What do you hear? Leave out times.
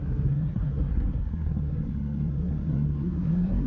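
Kawasaki ZX-10R's inline-four engine running at low revs as the bike rolls at walking pace, a steady note that wavers slightly with the throttle.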